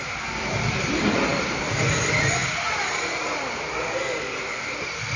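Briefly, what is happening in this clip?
Electric radio-controlled race cars running laps on an indoor carpet track: thin motor whines rise and fall as the cars come and go, with low rumbles as cars pass nearer, over the steady noise of a large hall.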